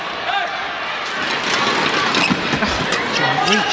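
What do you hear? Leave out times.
A badminton doubles match in an arena: sharp racket hits on the shuttlecock and short shoe squeaks on the court, over crowd noise.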